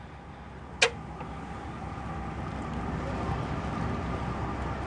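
A single sharp click about a second in as the aluminium beer can is handled, then a steady low rumble like a vehicle running nearby, slowly growing louder.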